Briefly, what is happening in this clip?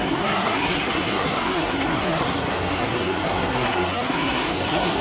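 Boeing 787-10 airliner taxiing.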